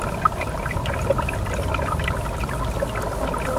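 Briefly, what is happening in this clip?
River water trickling and gurgling, a steady run of many small bubbling plops.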